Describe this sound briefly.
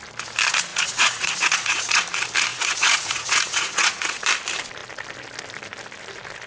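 Chicken legs sizzling and bubbling in their juices in a frying pan, with scattered pops.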